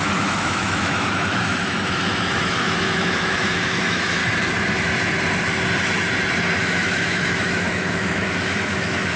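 Rice combine harvester running steadily at work, its engine, cutter and threshing machinery making one continuous loud mechanical noise as it harvests standing rice. The sound cuts out for a split second near the end.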